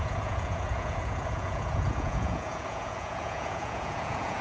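Volvo D13 diesel engine of a Volvo VNL semi truck idling with a steady low rumble.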